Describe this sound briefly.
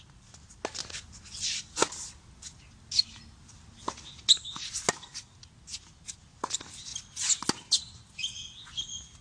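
Tennis rally on a hard court.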